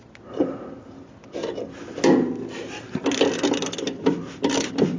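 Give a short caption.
Ratchet wrench clicking as a lawn mower's blade bolt is fitted and tightened, among knocks of the blade being handled. A single sharp knock.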